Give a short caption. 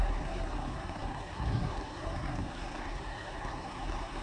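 Bicycle riding along a tarmac path: wind rumbling on the microphone over the steady hiss of the tyres.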